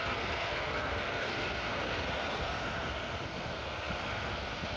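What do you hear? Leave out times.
Jet engines of an Airbus A380 running while the airliner moves slowly on the ground.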